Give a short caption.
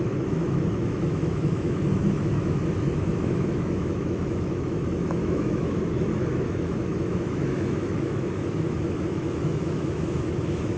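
Handmade RC trucks running, their small electric motors and gearboxes making a steady rumbling drone.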